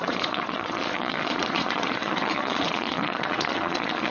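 Pot of spicy pork-and-tofu stew boiling, a steady, dense crackle of small bubbles bursting.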